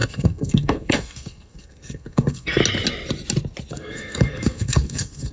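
Scattered small clicks, taps and scrapes of a die-cast metal model car body being handled as a door piece is worked off its locating pins, with two short spells of scratchy scraping about two and a half and four and a half seconds in.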